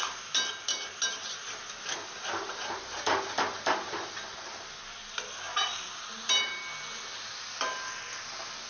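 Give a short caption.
Metal spatula scraping and tapping against a metal wok while sliced mushrooms are stirred into a wet masala, over a steady sizzle of frying.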